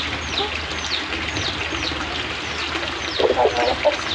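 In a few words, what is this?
rooster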